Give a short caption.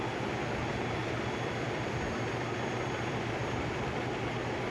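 Continuous loud drone of heavy machinery running, with a strong low hum, steady and unchanging throughout.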